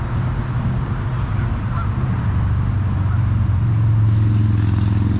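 Steady low engine drone, growing louder about three and a half seconds in.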